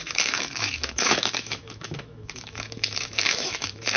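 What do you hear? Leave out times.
Foil trading-card pack wrappers being torn open and crinkled by hand, in repeated bursts with short pauses between packs.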